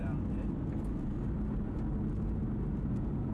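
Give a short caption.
Aston Martin V8 with a custom exhaust, heard from inside the cabin while cruising on the road: a steady, unbroken engine drone mixed with tyre and road noise.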